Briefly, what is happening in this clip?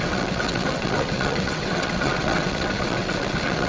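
Wooden fiddlehead-cleaning machine running, its fan blowing air through the fiddleheads.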